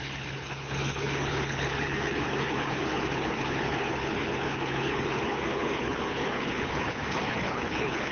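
Engine of a tracked combine harvester running steadily under a dense wash of machine noise, its low hum dropping away about four and a half seconds in.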